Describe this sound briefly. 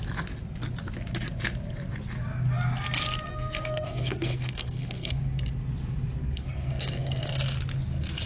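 Scattered sharp clicks and taps as dry cat kibble and a clear plastic jar meet a concrete floor.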